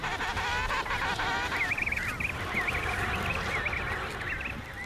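Emperor penguins calling: several overlapping warbling calls, with high, wavering whistles from about two seconds in.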